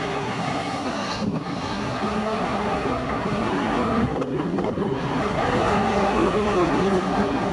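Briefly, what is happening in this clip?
Two Hector Rail electric locomotives coupled in multiple run through the station, with a steady whine over the noise of wheels on rail.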